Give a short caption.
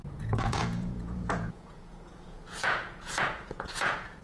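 Kitchen knife slicing chayote squash on a cutting board.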